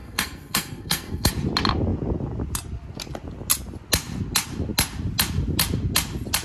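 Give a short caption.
Hand hammer striking a steel knife blade, forged from an aircraft bolt, on a small round anvil.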